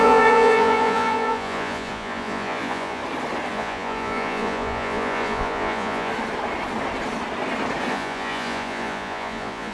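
A WDP4B diesel locomotive's horn, held on one steady chord and loudest at first, cuts off about one and a half seconds in. After it comes the steady noise of a train of LHB passenger coaches running past at speed.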